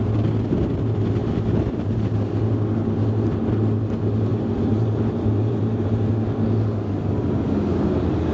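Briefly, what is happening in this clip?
Twin Volvo Penta D6 diesel engines with Duoprop drives running flat out through a full-speed turn, a steady drone under loud rushing wind noise on the microphone.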